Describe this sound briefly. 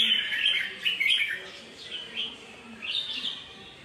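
Red-whiskered bulbul singing.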